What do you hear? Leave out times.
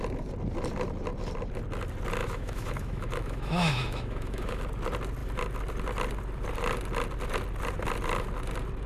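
A motorbike's engine running steadily as it rides over a rocky off-road track, with frequent rattles and knocks from the jolting.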